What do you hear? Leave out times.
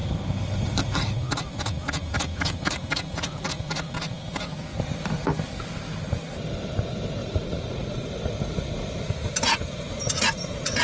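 Knife slicing a red bell pepper on a wooden cutting board, a string of sharp taps, over the steady hiss of a gas camp stove boiling water in a cast-iron skillet.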